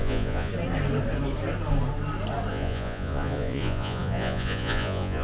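Busy restaurant ambience: diners chattering indistinctly over a steady low hum, with a few sharp clicks of chopsticks and a spoon against a ceramic noodle bowl, the loudest near the start and about two seconds in.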